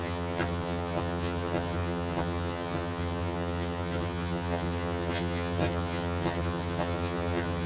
river Spree canal, Unterwasserstraße, Berlin, Germany - night, water fall, walking
river flows in the opposite direction here, night crows
Sonopoetic paths Berlin
3 September 2015